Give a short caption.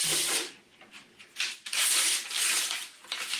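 Metal sash clamps and a G-clamp being undone and taken off a glued-up board: a run of clicks, knocks and clanks.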